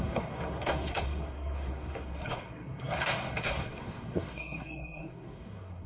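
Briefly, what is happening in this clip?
Sharp clicks and knocks from the latches and hardware of a camper van's outside storage compartment being opened and handled.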